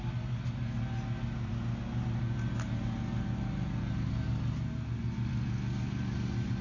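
Riding lawn mower engine running with a steady low drone.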